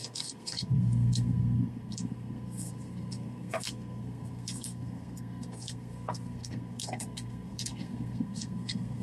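Sports cards in plastic sleeves and toploaders handled and shuffled by hand: faint scattered clicks and taps of plastic and card, the sharpest about four seconds in.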